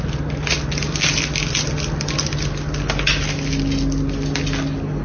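Crisp, flaky layered börek pastry crackling faintly as hands tear a baked roll apart, a quick run of small crunches in the first few seconds.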